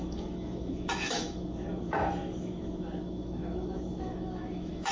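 Kitchen utensils clinking and knocking against cookware: four sharp strikes. The loudest comes about two seconds in and rings briefly.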